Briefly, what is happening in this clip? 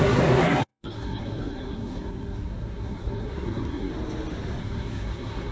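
Hurricane-force wind and rain. In the first stretch it is loud, with a steady tone through it.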